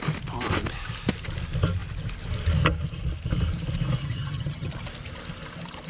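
Wind buffeting the microphone: an uneven low rumble, with a few light clicks over it.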